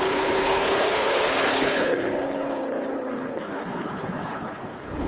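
Mazda B2500 pickup with a swapped-in 4.6-liter DOHC V8 and side-exit dual exhaust driving past: a loud engine note that dips slightly in pitch, then fades as the truck pulls away about one and a half seconds in. Near the end a deep low rumble rises.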